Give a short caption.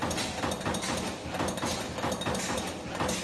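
O-frame CNC turret punch press punching rows of holes in a metal sheet: a rapid, continuous run of sharp metallic hits over a steady machine hum.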